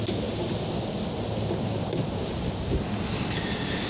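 Two short clicks from handling a plug at the inverter's AC outlet, a light one about a quarter second in and a louder one about two seconds in, over a faint steady low hum.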